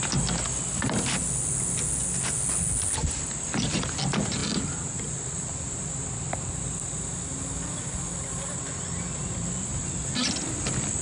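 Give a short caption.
Insects buzzing high-pitched in a chorus that swells and fades.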